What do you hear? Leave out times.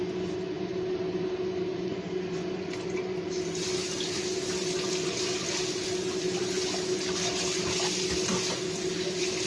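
Tap water running into a stainless steel sink and splashing over a fish tail as it is rinsed and rubbed by hand.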